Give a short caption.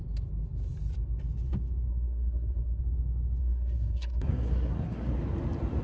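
Steady low rumble of a car's engine and tyres, heard from inside the cabin while driving in slow traffic.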